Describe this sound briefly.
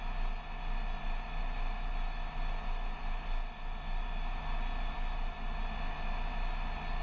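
John Deere 3420 telehandler's diesel engine running steadily at a constant speed, with a loud, even drone and a steady whine above it.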